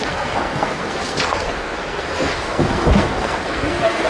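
Kayak paddles splashing in river water: a few separate splashes over a steady wash of moving water.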